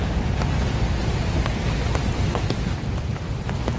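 Rain falling on wet pavement: a steady hiss of rain with scattered sharp drop ticks, over a low rumble.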